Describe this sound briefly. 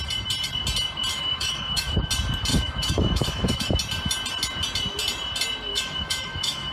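Transperth electric suburban train.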